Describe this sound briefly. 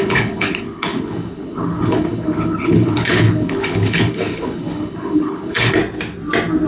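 Clicks and knocks of hard plastic parts being handled: the opened blood pressure monitor's LCD display module and casing knocking together as they are fitted.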